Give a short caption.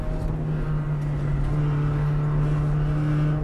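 A Spec Miata's 1.8-litre four-cylinder engine, heard from inside the race car's cockpit over road and wind noise. It runs at high revs flat out down the straight.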